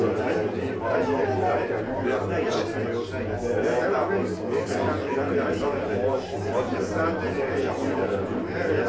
Speech > Conversation / Crowd
Mumbo Jumbo bus 1 and 2
XY, Rode, Tascam, solo-crowd, crowd, NT5, processed, FR-AV2, indoor, mixed, mumbo-jumbo